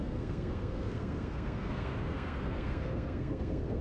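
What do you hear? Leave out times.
A car driving at speed: steady engine and road noise with some wind noise, even throughout.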